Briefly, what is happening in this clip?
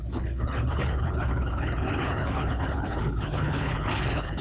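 Vehicle engine and road noise heard from inside the cab while driving in city traffic: a steady low hum under a wash of noise that rises and falls.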